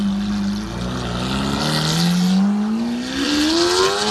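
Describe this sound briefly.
Lamborghini Aventador LP700-4's V12 through an Armytrix header-back valvetronic exhaust, pulling away and accelerating.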